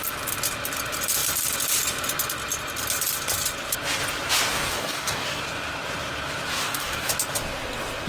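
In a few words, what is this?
fabric rustling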